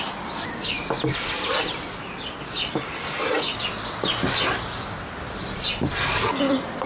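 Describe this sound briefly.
Knife cutting through soft dough and knocking on a wooden table.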